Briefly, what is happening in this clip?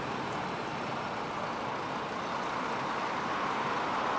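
City road traffic.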